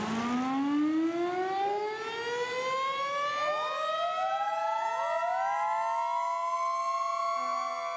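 Several fire trucks' mechanical sirens winding up one after another, each rising slowly in pitch over a few seconds and then holding a steady wail. Near the end, a lower steady horn sounds in two short blasts.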